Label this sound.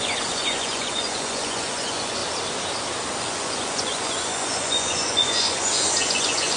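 forest ambience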